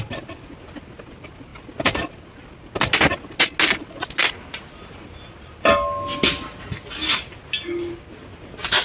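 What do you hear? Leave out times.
Scattered sharp metallic clicks and taps, a punch marking hole positions on a steel Mini Cooper front wheel hub.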